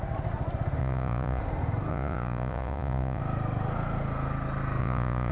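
Yamaha R15's single-cylinder engine running steadily at low road speed, heard from the rider's seat.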